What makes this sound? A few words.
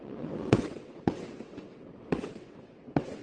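fireworks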